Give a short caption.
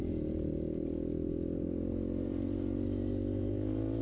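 Yamaha Raptor 700 ATV's single-cylinder four-stroke engine on a trail ride, its revs rising and falling repeatedly as the throttle is worked.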